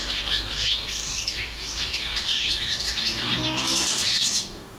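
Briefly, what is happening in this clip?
Small birds chirping and twittering in quick overlapping notes throughout, the mixed chatter of barn-dwelling birds such as barn swallows and house sparrows in a barn. Lower calls with several pitches break in now and then.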